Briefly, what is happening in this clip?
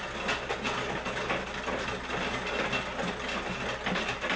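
Height-adjustment crank of a Delta 22-590 portable planer being turned to set the cutterhead depth: a dense run of small mechanical clicks from the crank and its gearing.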